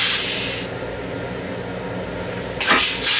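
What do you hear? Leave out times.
Long Island Rail Road M7 railcar toilet flushing.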